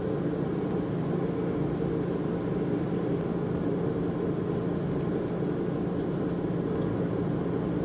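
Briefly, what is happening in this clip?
Steady machine hum from a running kitchen appliance.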